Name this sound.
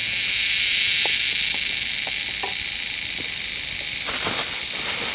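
animal chorus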